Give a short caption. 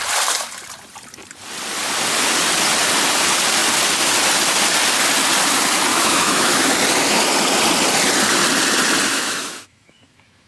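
Chest-wader boots stepping through mud and shallow water: scattered soft squelches and splashes.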